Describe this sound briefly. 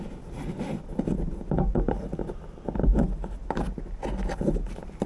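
Hands working a truck's toolbox-lid release cable and its plastic sheath against the step: irregular scraping and rustling with a few sharp clicks.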